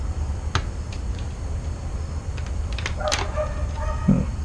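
Black hexagonal grill mesh being handled by hand, giving one sharp click a little under a second in and a few fainter clicks after it. A short pitched squeak-like sound comes just past the middle, over a steady low hum.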